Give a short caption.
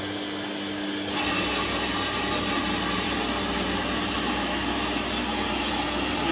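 Routech Oikos CNC timber-beam machining centre running, a steady machine whir and whine.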